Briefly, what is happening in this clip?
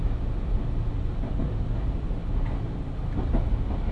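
Nankai 2200 series electric train running along the line, heard aboard: a steady low rumble of wheels on rail with occasional light clicks from the rail joints.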